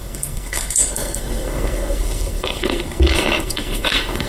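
Scattered small clicks and crackles of a plastic cap being screwed back onto a red wine vinegar bottle as it is handled, with a sharper click about a second in and a louder cluster a little after three seconds.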